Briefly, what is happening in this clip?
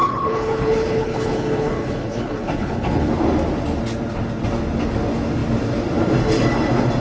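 Hakone Tozan Railway electric car Moha 114 running, heard from inside the cab: a steady rumble of motors and wheels on the rails.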